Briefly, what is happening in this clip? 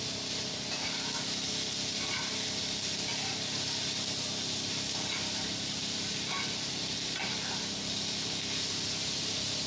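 Potato and sliced onion sizzling in hot oil in a frying pan while being stirred with a spatula, a steady frying hiss with a few sharp clicks of the spatula against the pan.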